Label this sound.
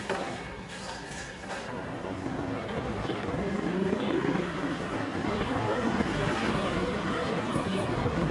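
traffic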